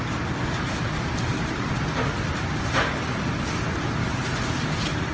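Steady background rumble and hiss of a commercial kitchen, with a few faint clicks and one small clink about two and a half seconds in.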